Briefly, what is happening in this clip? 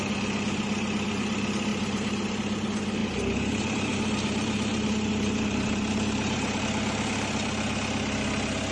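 JCB telehandler's diesel engine running steadily.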